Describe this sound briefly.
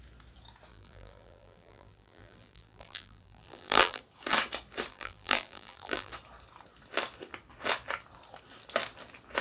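Close-up eating sounds: chewing and crunching of spicy cold naengmyeon noodles and green onion kimchi.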